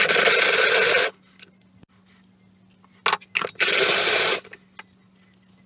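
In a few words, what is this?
blender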